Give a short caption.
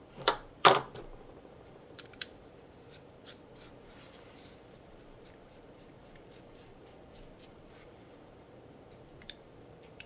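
Small RC car parts and a screwdriver handled and set down: faint scattered ticks.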